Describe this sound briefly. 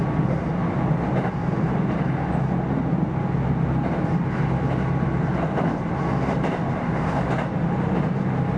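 Steady running noise of a Kintetsu 5211-series electric train heard inside motor car Mo 5261: wheels on rail and running gear as the train travels between stations, with no marked change in level.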